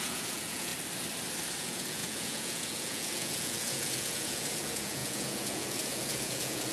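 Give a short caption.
Märklin H0 model train running.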